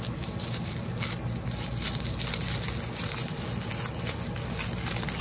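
Small plastic accessory packet from an L.O.L. Surprise doll being crinkled and torn open by hand: a continuous run of small crackles.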